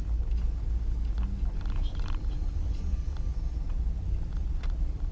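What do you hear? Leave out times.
Engine and road noise heard from inside a moving vehicle: a steady low rumble, with scattered light clicks and rattles from inside the cabin.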